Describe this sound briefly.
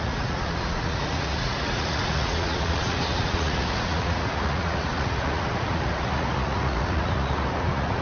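Steady city traffic noise.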